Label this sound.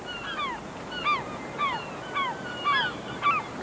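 gull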